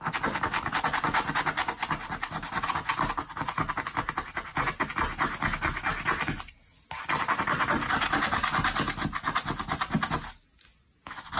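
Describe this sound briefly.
A stylus scratching the coating off a scratch-art sheet in quick short strokes.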